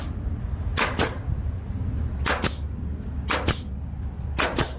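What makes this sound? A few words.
staple gun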